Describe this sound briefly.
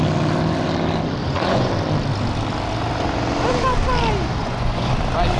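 Cars driving past with engines revving hard. A Lamborghini Aventador SVJ's V12 accelerates away.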